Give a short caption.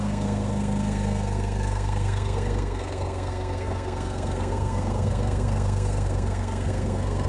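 A motorboat's engine running steadily, a low, even hum.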